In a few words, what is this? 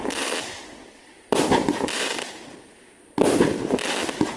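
fireworks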